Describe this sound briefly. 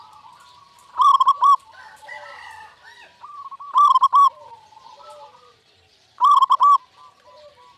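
Zebra dove (perkutut) cooing.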